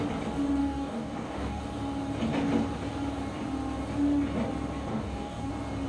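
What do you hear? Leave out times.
Volvo crawler excavator working: its diesel engine runs steadily with a pitched whine that cuts in and out as the boom lifts and the machine swings, and scattered metallic clanks.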